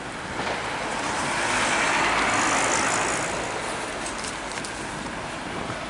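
Street traffic with a vehicle driving past, its noise swelling to a peak near the middle and then fading away.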